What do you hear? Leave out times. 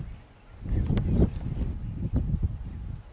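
Insects trilling steadily at a high pitch, over a low rumble that swells and fades.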